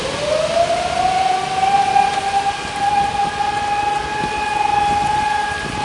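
A siren winds up, rising in pitch over about two seconds, then holds one steady wailing tone, over the hiss and rumble of a thunderstorm's rain and wind.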